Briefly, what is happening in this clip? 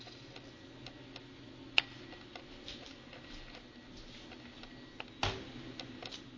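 Scattered clicks and knocks of handling over a low steady hum.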